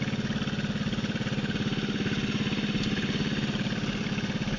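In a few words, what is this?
lawn mower engine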